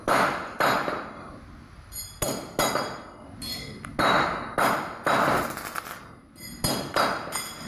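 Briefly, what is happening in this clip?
A hammer striking the steel bars of a welded window grill: about fifteen sharp metallic clinks at an irregular pace, often in pairs, each leaving a short high ring in the steel.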